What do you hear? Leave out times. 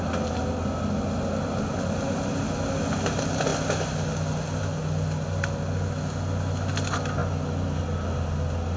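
Volvo crawler excavator's diesel engine running steadily as the machine works, with scattered sharp cracks and knocks of wood snapping and the bucket striking trees and brush.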